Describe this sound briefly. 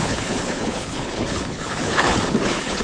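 Wind buffeting the microphone during a downhill ski run, mixed with the rushing of skis over snow.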